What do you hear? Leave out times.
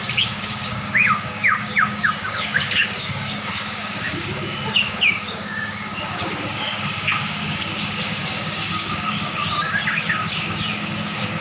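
Caged songbirds chirping: many short, quick calls, dense through the first two thirds, over a steady low hum.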